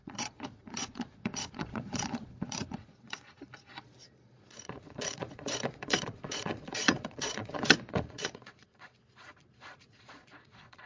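Ratchet wrench clicking as it backs off the nuts that hold the brake booster to the firewall. The clicks come at about three half a second in two runs, with a short pause between them, and only faint ticks near the end.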